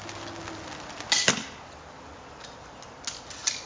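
An 80 lb Cobra pistol crossbow is fired once: a sharp crack of the string release, followed about a fifth of a second later by the bolt striking a foam target. A few faint clicks follow near the end.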